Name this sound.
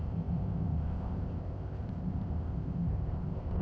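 car engine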